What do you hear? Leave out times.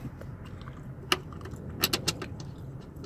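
Small metallic clicks and clinks of a car driver seat's track and mounting hardware being handled while the seat is put back in.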